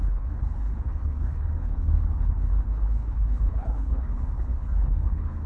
construction site, inside pvc pipe
urban rumour filtered through a pvc pipe found in a construction site. some nearby guards got curious and eventually kicked the recordist out of there...
Madrid, Spain, November 2010